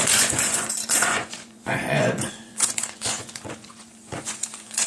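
Small plastic toy parts clicking and rattling as they are handled, with many short, sharp knocks.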